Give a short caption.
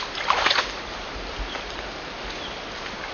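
Shallow rocky stream trickling steadily.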